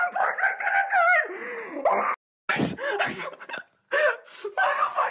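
A young man gasping and crying out in alarm without clear words. Several short takes cut off abruptly.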